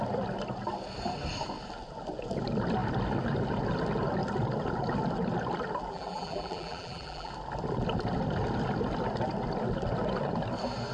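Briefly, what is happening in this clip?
Scuba diver breathing through a regulator underwater.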